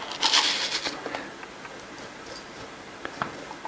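Seramis clay granules crunching briefly under fingers pressed into the pot around a seedling's roots, about half a second in, followed by a few faint clicks of shifting granules.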